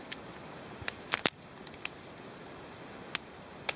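Scattered sharp ticks and small cracks of ice on ice-glazed twigs, about seven in all with a close pair the loudest, over a steady hiss.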